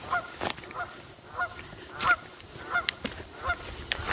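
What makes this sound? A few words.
goose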